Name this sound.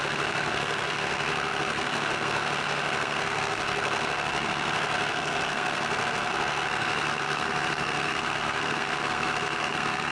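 diesel engine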